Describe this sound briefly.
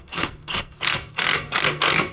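Ryobi cordless power tool running the front suspension bolts down tight.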